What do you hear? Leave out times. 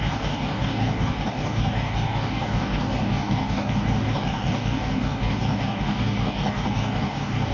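An engine or machine running steadily.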